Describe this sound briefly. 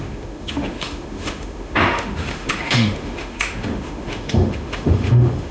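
A person chewing and crunching raw vegetables, kale leaves among them, with scattered crisp crunches and small mouth clicks.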